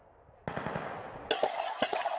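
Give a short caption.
Repeated bursts of automatic gunfire from Kalashnikov rifles and a tripod-mounted PKM machine gun. Short bursts come with gaps, and each dies away in a fading echo.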